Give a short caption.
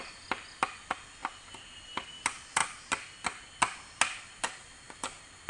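Machete chopping at the base of a bamboo pole.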